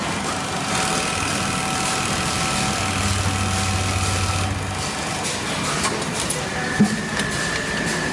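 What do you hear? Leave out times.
MAICA UAM01 automatic pocket-setting sewing machine running through its pocket-attaching cycle.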